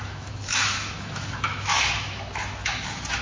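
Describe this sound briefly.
Giant panda biting and chewing a bamboo shoot.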